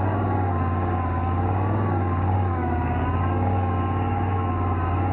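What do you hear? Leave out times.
Jeep engine running hard at high revs while stuck in deep mud, its pitch wavering up and down continuously as the tires churn for grip.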